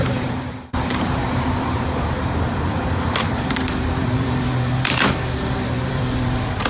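Packing tape being peeled off a cardboard shipping box and the flaps pulled open: a few short rips and scrapes, two close together around the middle being the loudest, over a steady low hum.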